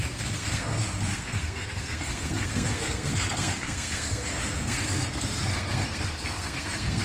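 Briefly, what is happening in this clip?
Indian Railways goods train of covered wagons rolling past, its steel wheels rumbling and clattering steadily on the rails.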